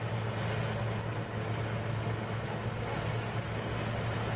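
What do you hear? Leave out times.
A steady, loud low hum under a constant rushing noise, unchanging throughout, like a running machine or fan.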